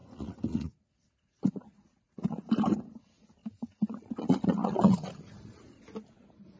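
Elephant's trunk sucking up water from a small hole dug in the sand, in four or so irregular draws of a second or less.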